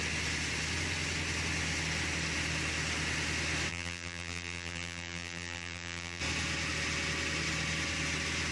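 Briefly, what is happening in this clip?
2001 Ford F-550 tow truck's engine idling steadily, a constant low hum.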